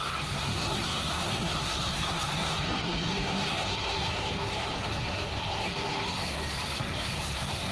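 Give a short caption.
Assembled band sawmill running steadily, its band blade ripping lengthwise through a log of Javanese salam wood, over a constant low machine hum.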